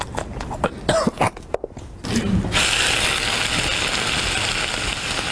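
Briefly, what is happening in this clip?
Loud crunching bites into a raw carrot.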